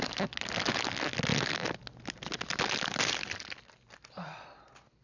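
Candy packaging crinkling and crackling as it is pulled and torn open by hand, with a sharp crack about three seconds in. The noise stops about three and a half seconds in.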